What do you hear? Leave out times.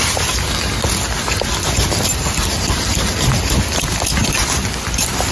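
A Hults Bruk 24-inch bushcraft axe shaving bark off a wet log: a series of short, irregular scrapes and clicks as the blade bites and peels the bark.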